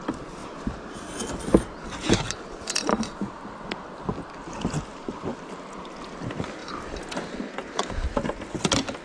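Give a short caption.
Small boat being rowed: irregular knocks and clicks of the oars and gear in the boat over a steady wash of water.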